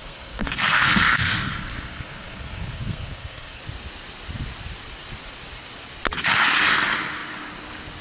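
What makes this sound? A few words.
revolver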